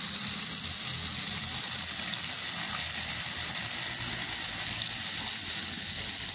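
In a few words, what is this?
DC motor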